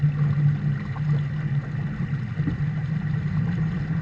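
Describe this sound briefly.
Steady low rumble of wind and water rushing past a Viper 640 sportboat sailing under way, heard through a camera fixed on its deck, with a couple of sharp knocks.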